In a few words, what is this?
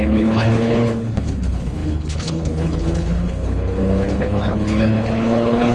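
car engine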